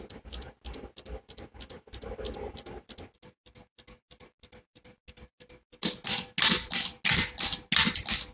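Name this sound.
relay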